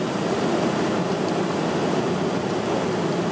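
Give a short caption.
Steady cabin noise inside a Boeing 787-10 airliner on approach: an even rush of airflow and engine noise heard at the window seat over the wing.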